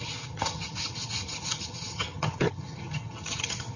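Knife scraping and peeling the tough skin off a boiled bamboo shoot: a run of short rasping strokes, with one loud sharp knock about two and a half seconds in.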